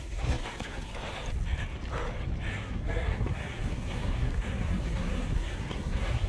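Mountain bike riding down a wet trail: a steady low rumble of tyres and wind, with irregular knocks and clatter from the bike over bumps.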